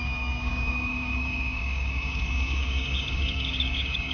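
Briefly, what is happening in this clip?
Small electric winch motor on a radio-controlled scale crawler truck, whining steadily at a high pitch as it reels in its line to haul the truck up a sand slope.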